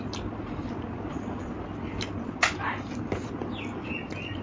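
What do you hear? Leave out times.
Close-up eating sounds as fried river snails are picked from their shells with a toothpick.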